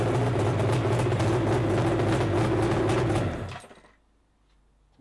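Suzuki GT750A's three-cylinder two-stroke engine running through aftermarket Higgspeed exhausts, with a fast crackling exhaust beat. About three and a half seconds in it cuts off and dies away within half a second.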